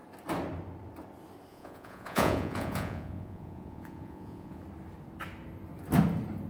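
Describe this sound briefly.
Drawer of a steel filing cabinet being pulled and shoved, giving three scraping metal clanks.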